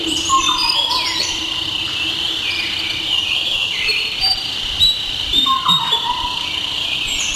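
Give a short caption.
Birds chirping and twittering together.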